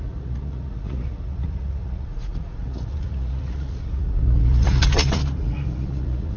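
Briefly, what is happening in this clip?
Modified, heavily boosted Audi S3's turbocharged 2.0-litre four-cylinder engine, heard from inside the cabin. It runs low and steady.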